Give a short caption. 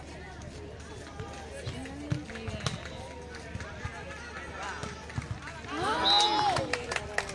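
Voices of players and onlookers calling out around a sand volleyball court.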